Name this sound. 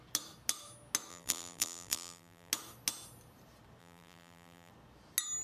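hammer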